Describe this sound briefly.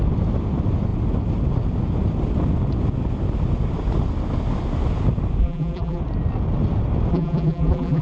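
Wind buffeting the microphone: a loud, steady rumble with faint scattered ticks.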